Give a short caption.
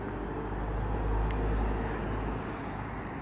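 Light city street traffic: a steady road hum.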